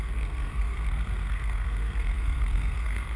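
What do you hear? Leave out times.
Steady wind rushing over the microphone of a camera carried by a paraglider in flight: a heavy, even low rumble with a hiss above it.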